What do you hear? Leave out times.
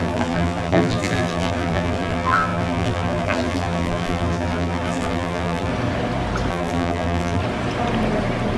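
Hot soup broth poured from a metal ladle into a bowl, pouring and dripping, with a few light clicks over a steady background hum.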